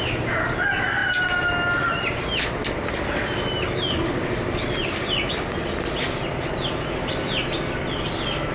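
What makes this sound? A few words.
rooster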